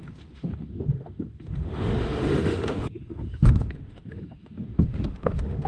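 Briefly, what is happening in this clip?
Kayak being pushed down a concrete boat ramp.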